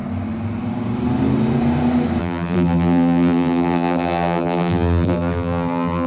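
Freshly built 409 cubic-inch 450 hp V8 of a 1963 Chevrolet Impala SS409 accelerating through its dual exhaust, the engine note climbing, then dropping sharply at a gear change about five seconds in before it runs on steadily.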